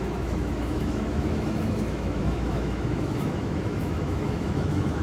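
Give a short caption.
MBTA Green Line light-rail train running along the track, heard from on board as a steady rumble of wheels on rails with a faint steady motor tone.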